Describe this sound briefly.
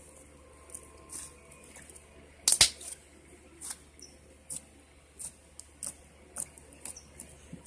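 White slime being kneaded and pressed by hand, giving irregular little pops and clicks.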